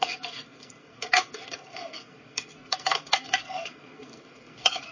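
A spoon scraping and clinking against the inside of a metal soup can as thick cream of mushroom soup is worked out into a stainless steel pot: scattered sharp clinks, some ringing briefly, with a quick cluster of them around the middle.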